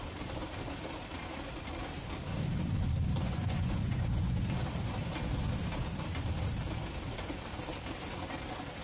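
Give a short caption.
Steady rain of a night thunderstorm.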